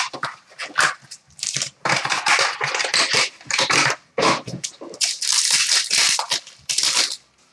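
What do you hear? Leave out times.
Plastic shrink wrap crinkling and tearing as a trading-card box is unwrapped, with cardboard handling.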